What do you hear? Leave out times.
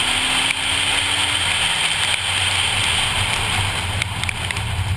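2014 Ford Focus ST's turbocharged 2.0-litre four-cylinder under way on a wet race track, heard from inside the cabin: steady engine drone with a constant hiss of tyres on the wet surface.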